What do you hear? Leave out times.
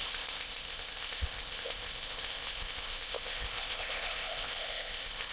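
Sliced pork frying in oil in a steel wok, a steady sizzle, with the meat still raw and just starting to cook.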